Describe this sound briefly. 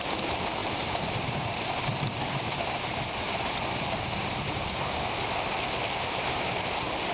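Steady rain falling, an even wash of noise with no breaks.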